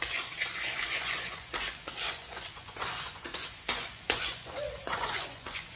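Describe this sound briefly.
Wooden spatula scraping and stirring minced garlic around a metal frying pan in many irregular short strokes, over a low sizzle of the garlic frying in oil.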